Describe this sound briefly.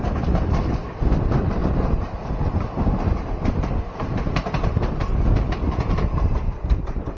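An express train hauled by a WAP-7 electric locomotive passing at speed on the adjacent track, its wheels clattering over the rail joints. It blends with the rush of wind and the running noise of the train it is heard from, through an open carriage door.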